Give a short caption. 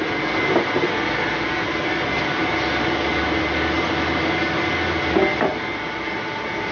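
Natrawee rice seed sorting machine running.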